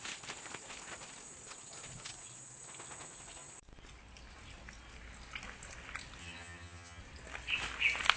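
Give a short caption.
A steady high-pitched insect buzz, with scattered clicks and light knocks from tools being handled.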